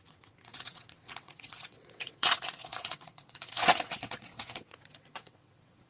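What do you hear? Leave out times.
Foil wrapper of an Upper Deck hockey card pack crinkling as it is handled.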